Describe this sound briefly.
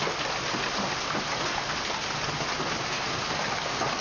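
Heavy hailstorm: near-golf-ball-size hailstones pelting the ground, a tree and parked vehicles in a loud, steady, unbroken hiss of countless impacts.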